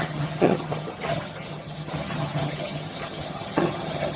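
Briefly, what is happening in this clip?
Rear wheel and Shimano drivetrain of a Specialized Rockhopper mountain bike spinning freely on a work stand: a fast, continuous ticking and whir, with scattered sharper clicks.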